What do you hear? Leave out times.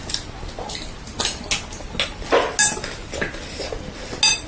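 Spoons clinking and scraping against bowls during eating: a run of soft small clicks.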